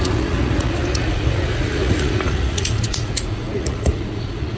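A few small sharp clicks and taps, about five in the second half, from tools and plastic smartphone parts being handled during reassembly, over a steady low hum.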